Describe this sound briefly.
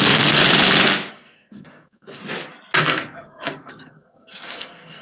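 Cordless impact driver hammering a screw into a wooden ax handle.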